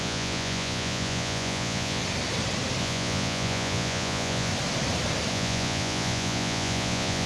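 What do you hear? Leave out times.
Waterfall's falling water, a steady, unchanging rush.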